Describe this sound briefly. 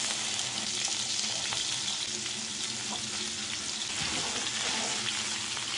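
Beef cubes sizzling in hot oil in a frying pan as they are browned and stirred with a silicone spatula.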